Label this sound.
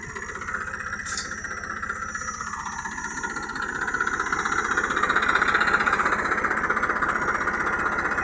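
tractor engine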